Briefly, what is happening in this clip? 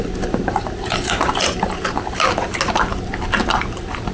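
Goldendoodle chewing a thick piece of carrot.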